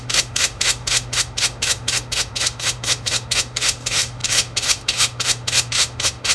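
80-grit sandpaper worked by hand in quick up-and-down strokes against the edge of a mason-jar sign, about five rasping strokes a second, sanding off the excess Mod Podged material.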